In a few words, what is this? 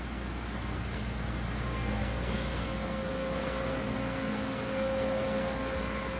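combine engine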